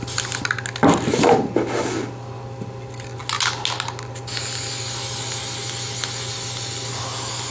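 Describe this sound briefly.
Aerosol spray-paint can spraying in two long steady hisses, with a few knocks and clatter before them.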